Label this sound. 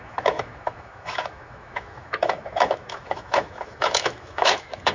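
rifle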